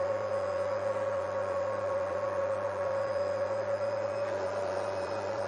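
Vacuum cleaner running steadily: a constant motor whine over an even rushing hiss, its pitch lifting slightly for a moment near the end.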